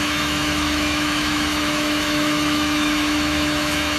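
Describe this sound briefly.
Yow Cherng four-head CNC mortising machine cutting mortises in wooden chair parts: its router spindles run with a steady, constant-pitched whine over a broad hiss.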